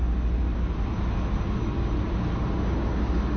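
Steady, loud machinery din of a ship's engine room: diesel engines running, with a deep, constant drone under an even wash of mechanical noise.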